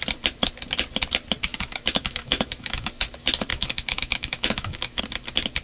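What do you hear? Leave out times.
Fast, continuous typing on a Royal Kludge M75 gasket-mount keyboard with stock, unlubed RK Red linear switches in a polycarbonate plate and doubleshot Cherry-profile keycaps: a dense stream of keystroke clacks. The switches are quite pingy, though the ping is held back somewhat, which the owner puts down to the PC plate, leaving the sound a little muted.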